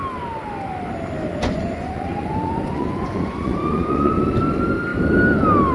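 A siren wailing slowly: its pitch falls, then climbs over about four seconds and starts to fall again near the end. Under it runs a low rumble that grows louder.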